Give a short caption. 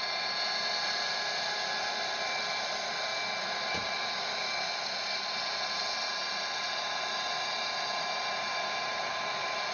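Radio-controlled model helicopter's small gas turbine engine running in flight: a steady high-pitched whine of several held tones over a hiss.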